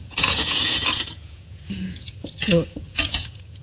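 Serving utensils scrape and clink against a pan and plate as sautéed asparagus and carrot pieces are dished out, with one dense scraping stretch of about a second near the start and lighter clinks after it.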